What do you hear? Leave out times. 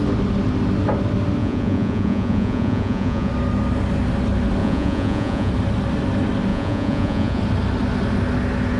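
Case 145D zero-swing excavator's diesel engine running steadily under working load, heard from inside the cab, with hydraulic tones rising and fading as the boom digs and swings to load a dump truck.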